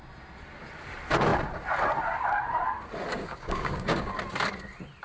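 A car crash: steady driving noise, then a sudden loud impact a little under one and a half seconds in, followed by skidding and scraping and several more sharp knocks. Near the end a car alarm starts, its tone wailing up and down.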